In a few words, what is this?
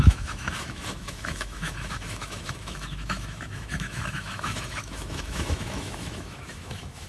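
dog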